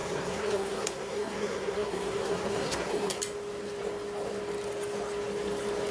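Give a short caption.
Light metallic clicks of a small spring and poppet being worked into a hole in a cast-iron Farmall touch control housing.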